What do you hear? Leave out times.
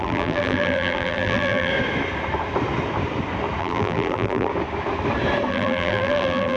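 MEMU electric multiple-unit train passing at speed.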